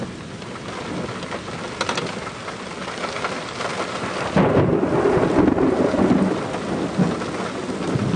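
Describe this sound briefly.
Heavy rain and wind of a severe thunderstorm, a steady rushing noise.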